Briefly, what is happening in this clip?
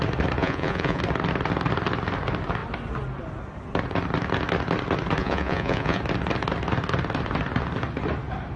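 Fireworks fired from the sides of a skyscraper, a dense run of rapid crackles and bangs.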